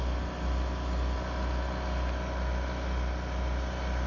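Generator and air compressor running steadily with a low engine hum, powering an oxalic acid vaporizer during a hive treatment.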